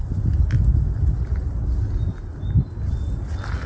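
Wind buffeting the microphone, an uneven low rumble that rises and falls with the gusts, with one soft thump late on.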